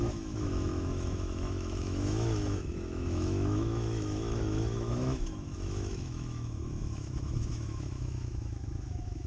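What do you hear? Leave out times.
Small single-cylinder four-stroke trail motorcycle being ridden off-road, its engine revving up and dropping back over and over as the throttle is opened and closed.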